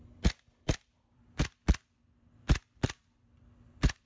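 Airsoft pistol firing seven sharp shots, mostly in quick pairs.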